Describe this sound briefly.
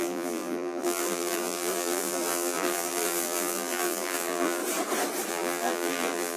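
Rubbing by hand on a surface.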